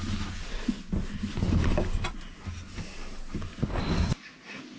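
Handling noise from a shotgun being held and worked: clothing rustle and low rumble with several sharp knocks and clicks. It stops abruptly about four seconds in, leaving only faint background sound.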